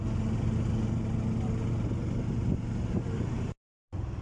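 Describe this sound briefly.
Small vehicle engine running steadily with road and wind noise, heard from inside an open-sided vehicle while riding.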